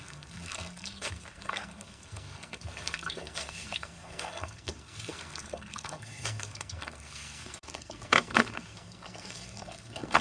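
Hands scrubbing and swishing food in a stainless steel bowl of water, with irregular splashes, drips and trickles as handfuls are lifted out. Two louder sloshes come about eight seconds in.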